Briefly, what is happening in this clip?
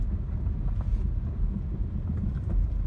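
Car driving slowly on an unpaved dirt road, heard from inside the cabin: a steady low rumble of engine and tyres with a few faint knocks.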